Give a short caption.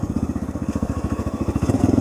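Honda XR600R's air-cooled single-cylinder four-stroke engine under way, running at low revs with its separate firing pulses audible.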